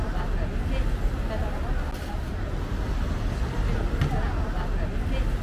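Busy pedestrian street ambience: passers-by talking and a general crowd murmur, over a steady low rumble of road traffic.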